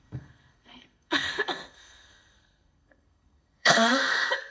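A young woman coughing: a couple of small throat sounds, then two sharp coughs close together about one and a half seconds in, and one longer, louder cough near the end.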